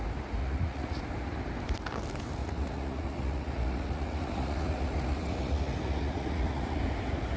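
Ocean surf breaking and washing over a rocky shore, a steady rushing noise, with wind rumbling on the microphone.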